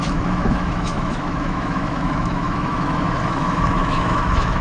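Boat engine running at a steady low rumble with a faint hum, a few faint ticks over it.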